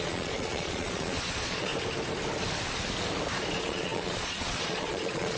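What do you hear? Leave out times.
New V-twin engine on a riding mower running on test.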